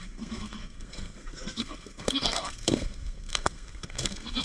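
Goats bleating, a few short calls, the clearest about two and a half and four and a half seconds in.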